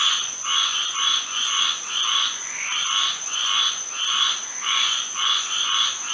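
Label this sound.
frog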